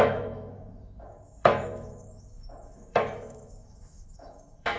Utena, Lithuania. drops in rainwater pipe
a drizzle is over and drops of water falling in a long rainwater pipe. recorded with two omnis and contact mic
9 July 2018, 18:50